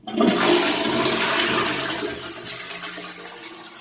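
Wall-hung AM.PM toilet flushed from its Grohe concealed cistern: a rush of water starts about a third of a second in, is loudest for the first two seconds, then tapers off.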